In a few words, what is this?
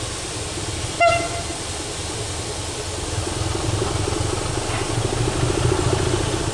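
train whistle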